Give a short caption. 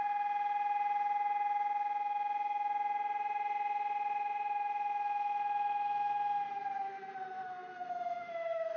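Seismic alert siren sounding for an earthquake drill. It holds one steady, loud tone.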